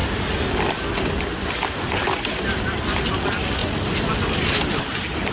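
Busy pedestrian street ambience: indistinct chatter of passers-by over a steady low rumble of wind on the microphone.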